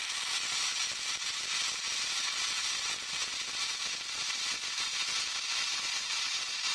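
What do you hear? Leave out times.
MIG welding arc running a continuous bead on steel: a steady crackling sizzle with spatter, laying a build-up pass along an edge.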